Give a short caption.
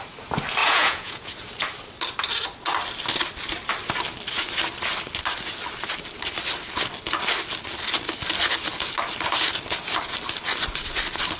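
Irregular small clicks, scrapes and rustles of gloved hands working a hex key into the set screws of a lathe's headstock pulley.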